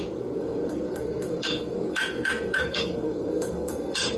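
Blacksmith's hand hammer striking hot steel on an anvil while shaping a shepherd's hook: about a dozen ringing metallic blows in quick groups, roughly three a second, each with a bright ring. A steady low hum runs underneath.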